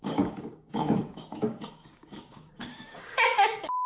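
A string of short, rough, noisy bursts ending in a brief, high, wavering cry, then a steady 1 kHz test-tone beep that starts near the end, the tone that goes with a colour-bar test screen.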